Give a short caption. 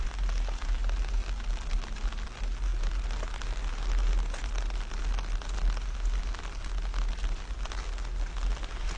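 Steady rain falling, a dense patter of drops with many small sharp taps, over a constant low rumble.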